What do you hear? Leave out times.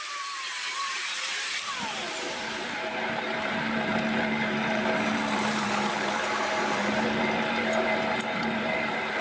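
Angle grinder cutting a steel flat bar clamped in a vise, its whine wavering under load.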